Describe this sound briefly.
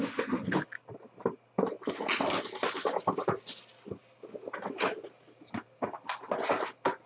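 Cardboard trading-card boxes and their packaging being handled and opened.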